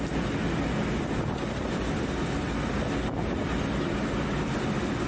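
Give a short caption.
Mark VI patrol boat running at speed: a steady engine drone under a rush of wind and water.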